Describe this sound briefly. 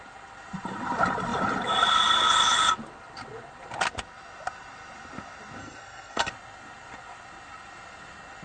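Scuba diver breathing through a regulator underwater.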